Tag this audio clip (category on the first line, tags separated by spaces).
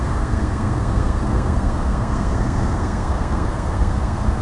Soundscapes > Nature
soundscape alice-holt-forest field-recording raspberry-pi natural-soundscape meadow phenological-recording nature